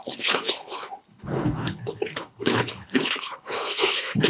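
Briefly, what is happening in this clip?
Crispy fried chicharon bulaklak (deep-fried pork mesentery) being crunched and chewed close to the microphone.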